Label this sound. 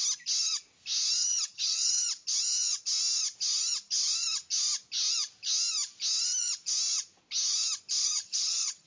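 shrike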